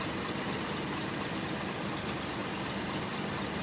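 Heavy diesel engines of farm tractors and a truck idling, a steady low hum.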